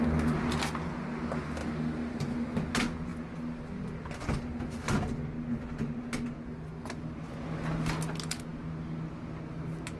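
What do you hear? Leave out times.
Kitchen cabinet doors and the handheld phone being handled, making scattered sharp clicks and knocks over a steady low hum.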